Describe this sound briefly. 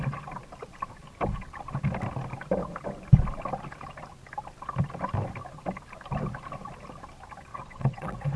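Kayak paddle strokes in lake water.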